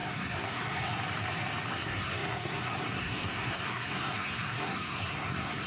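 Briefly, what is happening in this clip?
Whole tilapia frying in hot oil in a frying pan.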